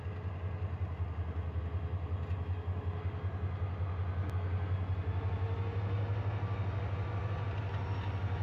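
Diesel locomotive engine running with a loud, deep, fast-pulsing drone as it hauls a passenger train slowly past.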